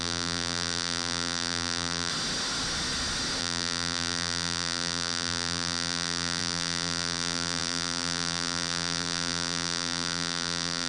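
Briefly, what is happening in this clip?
Radio-controlled model jet's gas turbine engine whining steadily under a rush of air, heard from a camera on board the plane.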